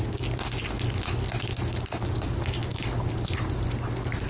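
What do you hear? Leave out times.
Maltese dog chewing hard homemade sweet potato dog cookies, with irregular sharp crunches as its teeth break the pieces.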